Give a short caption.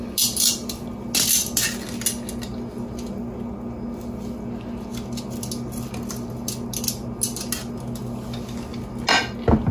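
Metal kitchen tongs clinking and scraping against a glass jar and a glass baking dish as pickled vegetables are lifted out: scattered sharp clicks.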